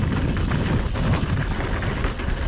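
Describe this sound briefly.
Mountain bike riding fast down a dusty dirt singletrack.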